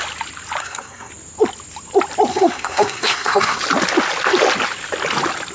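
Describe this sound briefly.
Hands splashing and sloshing through shallow, muddy stream water in irregular bursts.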